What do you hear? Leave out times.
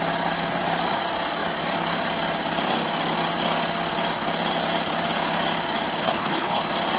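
Milling machine running with a steady high whine.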